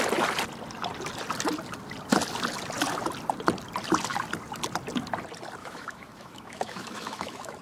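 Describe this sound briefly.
Shallow stream water sloshing and trickling, with many small irregular splashes and drips.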